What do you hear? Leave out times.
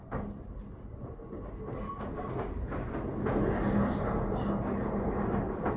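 JR E131-1000 series electric train running: a steady hum and rumble, with wheels clicking over rail joints now and then.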